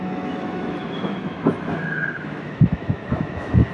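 Taipei MRT train pulling into an underground station platform: a steady rumble of wheels on rail, with a run of low thumps in the second half as the train comes alongside.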